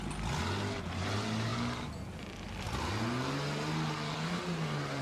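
Off-road trial vehicle's engine revving hard under load as its tyres claw through loose dirt climbing out of a ditch. The revs dip briefly, climb to a peak about halfway through, then ease back.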